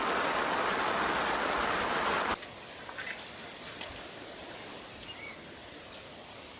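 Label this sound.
rain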